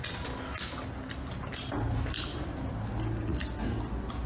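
Close-up eating sounds: chewing and biting a piece of fried food, with several sharp crunchy clicks spread through.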